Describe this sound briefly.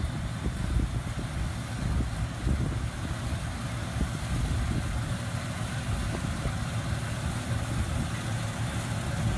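Claas Lexion 460 combine harvester running while harvesting, its engine and threshing machinery growing steadily louder as it draws close.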